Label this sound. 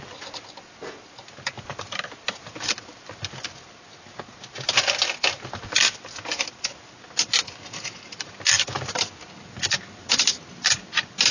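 clamps, miter saw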